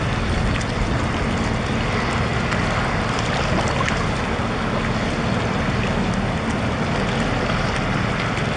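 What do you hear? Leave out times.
Steady low diesel drone of an inland motor tanker passing close by, with some wind rumble on the microphone.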